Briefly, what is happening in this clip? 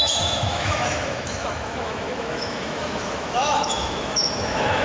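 Basketball bouncing on a hardwood court during play, with short high squeaks from shoes and players' voices calling out, all echoing in a large sports hall.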